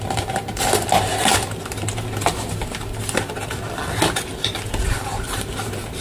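A small cardboard box being handled and opened: a few sharp taps and snaps of the cardboard about half a second in and again near the middle, between faint rustling of the plastic-bagged accessories inside.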